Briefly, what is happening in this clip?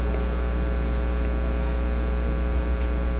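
Steady electrical mains hum from the church's amplified sound system, held unchanged under a quiet room.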